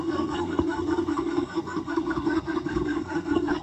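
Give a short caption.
Tipper truck's diesel engine running steadily with a fast, even pulse while its hydraulic tipping body is being lowered.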